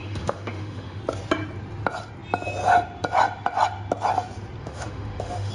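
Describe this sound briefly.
Wooden spatula scraping and knocking against a non-stick pan as sticky jaggery-coated makhana (fox nuts) are pushed out onto a plate.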